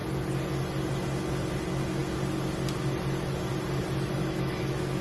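Steady low hum of kitchen room tone, unchanging throughout; the knife spreading peanut butter makes no distinct sound above it.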